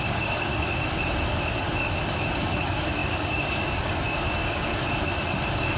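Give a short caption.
Steady rushing background noise of a large indoor sports hall, with one constant high-pitched whine running through it.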